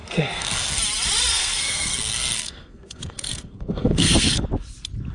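Saltwater spinning reel working under load as a hooked fish is fought, its gears and drag clicking and buzzing. There is a steady buzz for about two seconds starting about half a second in, and a loud low rumble near the end.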